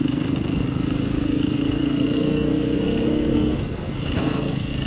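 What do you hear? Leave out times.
Trail motorcycle engine running as it is ridden along a rough grassy track, the revs rising and falling with short dips as the throttle is eased, over a constant low rumble.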